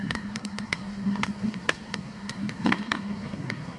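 Irregular sharp clicks and taps over a steady low hum.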